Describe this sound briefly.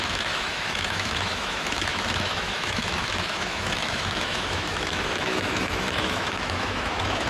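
HO-scale model train (Twilight Express coaches) rolling on KATO Unitrack viaduct track: a dense, steady rattling clatter of small metal wheels over the rail.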